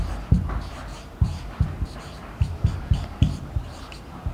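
Marker pen writing on a whiteboard: its strokes tap and scrape against the board in short, uneven knocks, about two or three a second.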